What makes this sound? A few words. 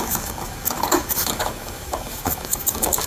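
monitor chassis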